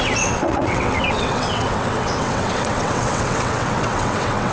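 A mass of honeybees buzzing steadily around an opened nuc hive as its frames are lifted out. There are two quick knocks a little under a second in.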